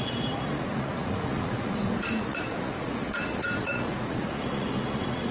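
Five short ringing clinks on a plate, two about one and a half seconds in and three more around three seconds in, as a hand presses breadcrumbs onto a fish fillet on it, over a steady low hum.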